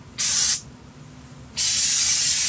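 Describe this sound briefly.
Flex Seal aerosol can spraying in five separate bursts of hiss, each starting and stopping sharply.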